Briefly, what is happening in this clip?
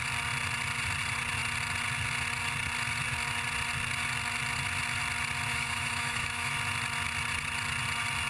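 IAME Leopard 125cc two-stroke kart engine accelerating hard out of a corner.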